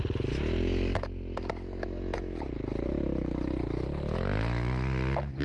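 Yamaha dirt bike engine idling, with two throttle blips whose pitch rises and falls in the second half. A few sharp clicks and knocks about one and a half seconds in.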